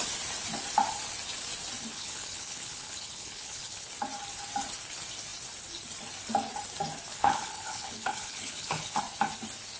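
Sliced onions and seeds sizzling in hot oil in a nonstick pan, stirred with a wooden spatula. The spatula knocks against the pan in short, ringing taps, about one near the start and a cluster of them in the second half.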